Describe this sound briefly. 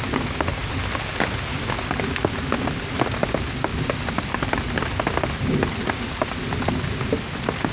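Heavy rain falling steadily: a constant hiss with many sharp ticks of drops striking a surface.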